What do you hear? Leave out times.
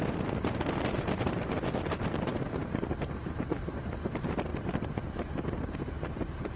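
Light aircraft's piston engine and propeller running at low power while taxiing, heard from inside the cockpit with wind rushing on the microphone.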